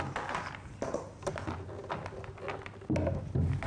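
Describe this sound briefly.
A metal spoon scraping and tapping against a stainless steel bowl as a sticky grain-and-nut granola mixture is spooned out onto a plastic dehydrator sheet. There are irregular clicks throughout.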